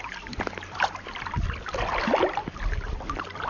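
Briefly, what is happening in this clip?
Water splashing and lapping irregularly against a float tube as it moves on the water.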